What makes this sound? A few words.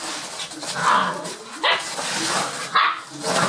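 puppy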